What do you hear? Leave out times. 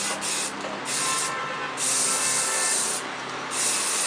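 Aerosol spray paint hissing in repeated bursts as green paint is sprayed onto an aluminium mess tin.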